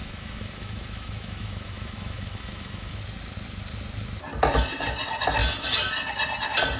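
Butter-and-flour roux sizzling faintly in a stainless steel saucepan as it cooks on low heat. About four seconds in, a wire whisk starts scraping and clinking against the pan as the roux is stirred.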